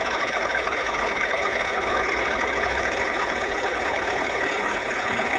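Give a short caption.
Diesel locomotive engine running steadily, heard through old camcorder audio with a constant hiss.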